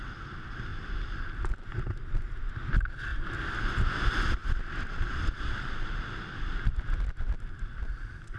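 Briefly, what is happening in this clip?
Skis sliding and scraping over hard-packed snow during a downhill run, with wind buffeting the camera's microphone.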